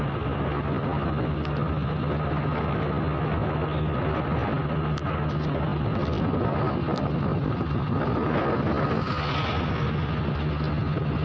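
Small motorbike engine running steadily at cruising speed, with road and wind noise rushing over the microphone. The noise swells briefly about eight and a half seconds in as oncoming traffic passes.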